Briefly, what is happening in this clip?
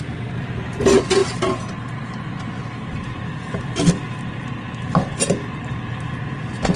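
Chef's knife chopping ham on a wooden cutting board.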